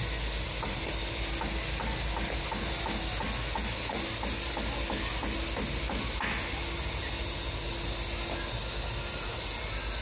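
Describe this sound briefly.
Steady outdoor background hiss.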